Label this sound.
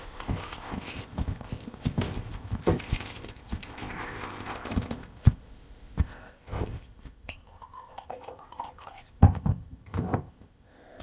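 knocking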